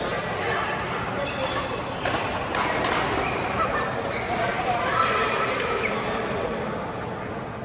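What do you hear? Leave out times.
Badminton rackets striking a shuttlecock in a doubles rally: a string of sharp clicks at irregular intervals, among players' voices and calls, echoing in a large sports hall.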